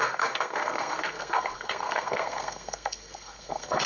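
Hands handling small DC motor parts on a bench: several light clicks and knocks from the metal motor can, rotor and plastic centering ring, mostly in the first half, with rustling as the copper wire leads are threaded through the ring.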